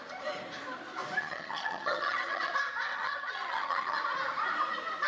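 A group of children giggling and chattering at once, their voices overlapping without a break.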